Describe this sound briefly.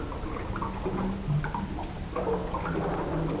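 Mineral oil pouring from a glass measuring cup into a saucepan.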